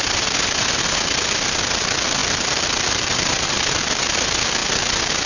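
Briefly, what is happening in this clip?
Steady static hiss with a constant high-pitched whine, the noise of an empty audio channel on a 1.2 GHz analog FPV video link, not the plane itself.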